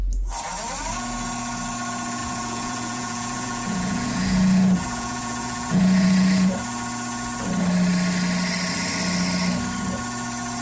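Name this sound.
drill press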